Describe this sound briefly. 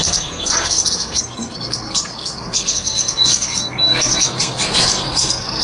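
Many cage birds, canaries among them, chirping and calling together in a steady mixed chatter of short high notes.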